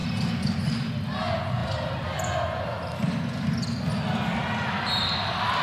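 Live game sound from a basketball arena: a basketball bouncing on the hardwood court over a steady crowd murmur.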